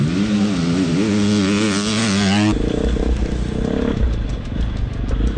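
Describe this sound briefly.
Enduro motorcycle accelerating hard away from a start, its engine pitch climbing and wavering as it revs.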